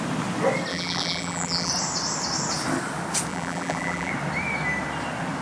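A small songbird sings one short phrase of quick, high, repeated notes, starting about half a second in and lasting about two seconds. It sits over a steady outdoor background hum, with fainter chirps later and a single sharp click a little past halfway.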